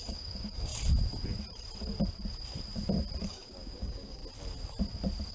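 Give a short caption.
A steady high insect trill, crickets calling in the night woods, runs unbroken. Under it are irregular soft thumps and rustles of footsteps through grass and brush on a trail.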